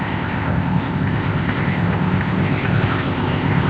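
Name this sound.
engine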